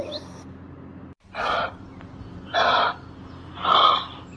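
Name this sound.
animal call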